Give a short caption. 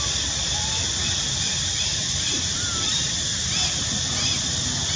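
A steady high insect drone over a low rumble.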